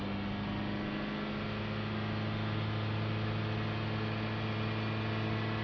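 Ford Transit Connect 1.5 diesel engine held steady at about 3000 rpm, heard from inside the cab as an even, steady drone. The revs are being held to push freshly injected DPF cleaning fluid through the blocked diesel particulate filter and bring its back pressure down.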